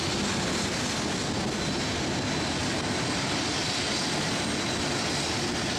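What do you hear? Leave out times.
Loaded coal train rolling past: a steady rumble of steel wheels on rail under the heavy hopper cars.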